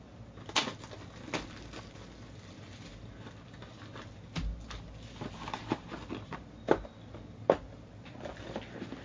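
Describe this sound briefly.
Plastic wrap and foil trading-card packs crinkling as they are handled and unwrapped, with scattered light clicks and taps.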